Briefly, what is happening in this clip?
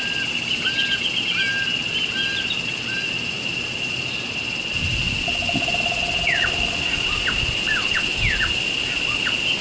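Tropical forest ambience: a steady, high-pitched insect drone throughout.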